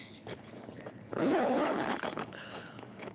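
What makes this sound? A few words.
plastic cover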